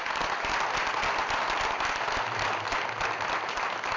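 Theatre audience applauding: a loud, dense wash of many hands clapping.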